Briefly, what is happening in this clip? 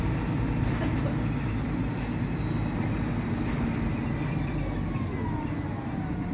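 Inside the cabin of a moving MAN 18.220 single-deck bus: steady diesel engine rumble and road noise.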